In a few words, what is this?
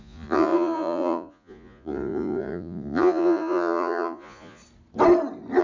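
dog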